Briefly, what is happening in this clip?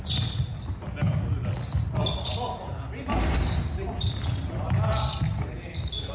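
Basketball bouncing on a hard sports-hall floor during a game.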